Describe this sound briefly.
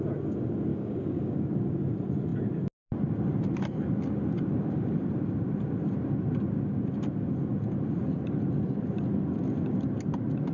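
Steady cabin noise of a Boeing 787-9 airliner in cruise: an even, low rush of airflow and engines.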